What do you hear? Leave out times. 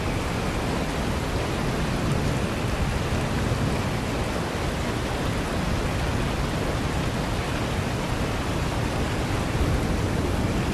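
Steady rain with a constant deep rumble beneath it, typical of a thunderstorm ambience.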